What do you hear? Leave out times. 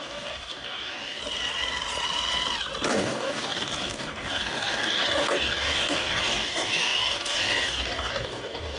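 Electric RC rock crawler's motor and drivetrain whining as it climbs over rocks, with a few sharp knocks along the way.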